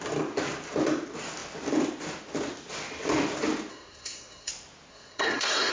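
Cardboard parcel being cut open with scissors: irregular snips, rustling and scraping of cardboard, with a louder scrape about five seconds in.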